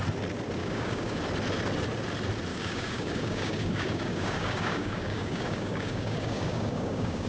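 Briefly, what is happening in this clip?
Steady rush of wind on the microphone of a moving skier, mixed with skis sliding and scraping over snow.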